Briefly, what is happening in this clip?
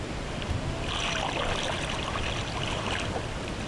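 Small waves lapping and gurgling against a camera at the water's surface.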